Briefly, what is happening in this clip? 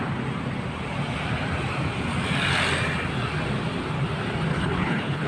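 Road traffic passing close by.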